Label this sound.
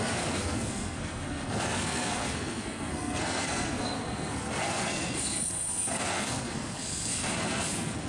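freight train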